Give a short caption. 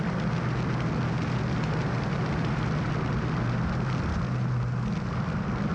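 Twin-cylinder motorcycle engine running at track speed, heard from an onboard camera with wind rushing over it. The engine note sags as the bike slows.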